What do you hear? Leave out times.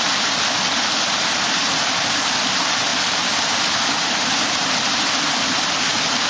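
Water rushing steadily down a concrete fish ladder, spilling over its step weirs in a continuous, even rush.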